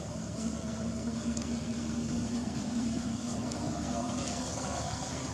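A steady, unbroken low mechanical hum, like a small motor or engine running, under a constant background hiss.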